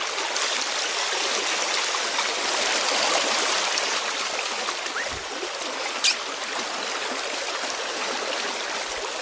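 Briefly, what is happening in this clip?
Running river water at the bank, a steady rushing noise that swells and eases slightly a few times.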